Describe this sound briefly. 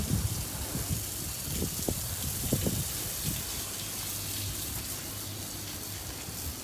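Garden hose spray nozzle washing water over freshly sawn sycamore slabs, a steady hiss of spray hitting wet wood.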